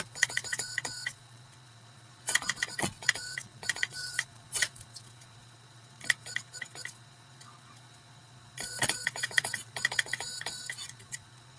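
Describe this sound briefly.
Homemade relay-based code practice oscillator buzzing on and off as Morse code is sent on a homemade straight key: short and long buzzes in groups, with pauses between characters and words. A steady low hum runs underneath.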